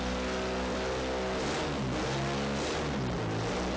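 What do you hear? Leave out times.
Citroën SM's 2670 cc Maserati V6 running on an engine test bench.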